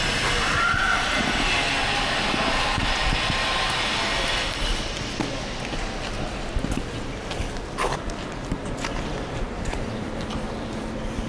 Sound effects > Human sounds and actions
20250326 JardiCanFabra Nature Birds Humans Steps
Urban Ambience Recording in collab with Martí i Pous High School, Barcelona, March 2025, in the context of a sound safari to obtain sound objects for a sound narrative workshop. Using a Zoom H-1 Recorder.
Nature, Humans, Birds, Steps